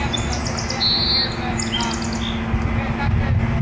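A songbird chirping outdoors: three or four short, rapid high trills in the first half, over a faint steady hum. A low rumble picks up near the end.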